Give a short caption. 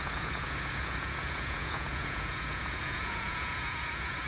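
Electric motors and propellers of a WLtoys V262 quadcopter, heard from its own onboard camera: a steady whine whose pitch wavers up and down as the throttle changes.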